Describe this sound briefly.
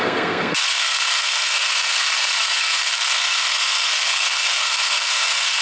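Metal lathe running while a twist drill in the tailstock chuck bores into a spinning metal pin: a steady whir and hiss.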